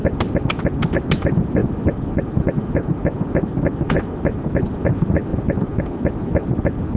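Computer keyboard typing and mouse clicks: a run of light, sharp taps at about three a second, with one sharper click about four seconds in.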